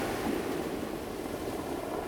花蓮市, Taiwan - Waves
Waves sound
Zoom H2n MS+XY +Spatial Audio
Hualian City, 花蓮北濱外環道, 14 December 2016